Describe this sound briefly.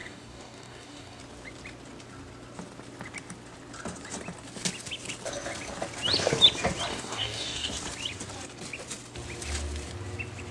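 Ducklings peeping in short high calls and shuffling in wood shavings.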